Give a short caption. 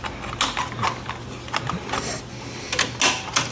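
Irregular sharp clicks and taps of a Taco SR502-4 switching relay circuit board being handled and pressed into place in a sheet-metal control enclosure.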